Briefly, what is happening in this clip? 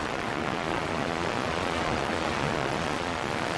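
Sea waves washing against shoreline rocks: a continuous surf wash that swells and eases slowly in loudness.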